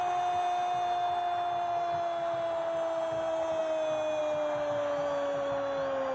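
A sports commentator's long, sustained goal cry: one held note, slowly falling in pitch, over the noise of the stadium crowd.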